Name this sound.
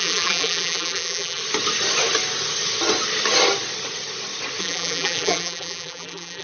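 frying food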